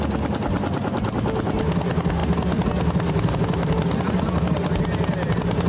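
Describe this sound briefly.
Vintage Landini L55 tractor's single-cylinder hot-bulb engine running under load while pulling a plough, with a steady, rapid beat.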